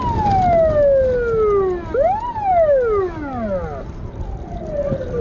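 Police siren in a slow wail, its pitch sliding down and back up in long sweeps, over a steady low rumble of road and engine noise from a car driving fast.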